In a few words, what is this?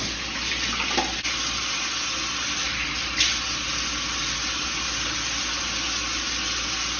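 water tap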